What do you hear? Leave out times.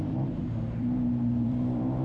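Motor vehicle engine running loud and close, its pitch shifting up and down several times as the revs change.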